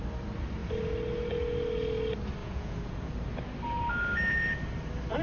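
Telephone call audio heard through a mobile phone's earpiece. A single line tone holds for about a second and a half, then three short rising tones sound about two seconds later: the special information tone that signals the number is disconnected or no longer in service.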